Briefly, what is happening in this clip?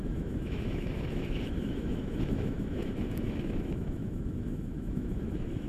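Wind rushing over an action camera's microphone in flight under a tandem paraglider: a steady, dense low rush.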